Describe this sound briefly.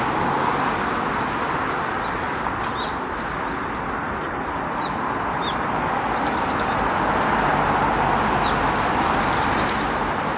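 Steady road traffic passing in slow waves.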